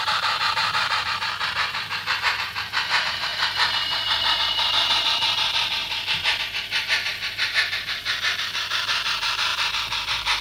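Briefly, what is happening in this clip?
Zimo DCC sound decoder in a model of the GWR Castle class locomotive Manorbier Castle, playing steam exhaust chuffs with hiss through its small speaker as the model runs. The chuffs come in a rapid, even beat and sound thin, with little bass.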